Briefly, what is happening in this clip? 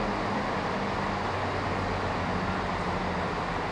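Diesel trains idling at the buffer stops: a steady engine drone with a low hum.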